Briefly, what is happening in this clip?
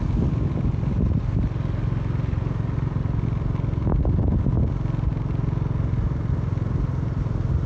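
Small motorbike engine running steadily as it rides along.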